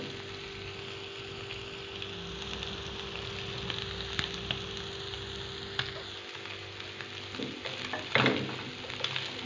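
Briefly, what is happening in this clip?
Shredded cooked chicken sizzling as it reheats in hot oil and tomato paste in a nonstick frying pan, stirred with a wooden spoon.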